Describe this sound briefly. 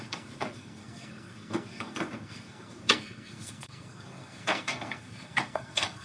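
Wooden bed slats knocking and clattering as they are set one by one across a wooden bed frame: a string of irregular light knocks, a few of them sharper.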